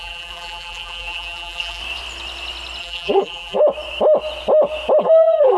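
Barred owl hoots blown on an owl locator call: about six hoots starting some three seconds in, the last one drawn out and falling at the end. The call is used to shock a roosted turkey gobbler into gobbling.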